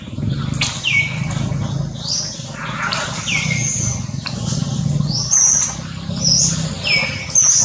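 Birds chirping: a series of short high chirps and falling whistled notes, about one a second, loudest near the end.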